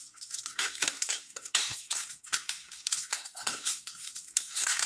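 A hand kneading and squeezing crumbly rice-flour dough in a steel plate: irregular crunchy squishes, several a second, with fingers rubbing against the steel.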